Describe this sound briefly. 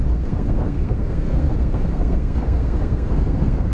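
Steady low rumble of road and wind noise inside a moving car, with wind buffeting the microphone.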